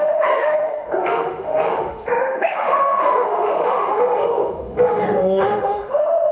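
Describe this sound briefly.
Dogs barking nonstop in a shelter kennel block, the barks packed close and overlapping into a continuous din.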